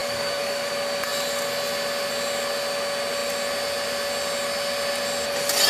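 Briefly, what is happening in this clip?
TIG welding arc on steel, buzzing and hissing steadily.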